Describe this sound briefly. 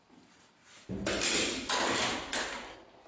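Pieces of a printed circuit board handled and set down on a tiled floor: several separate sharp knocks and clatters, with scraping and rustling between them.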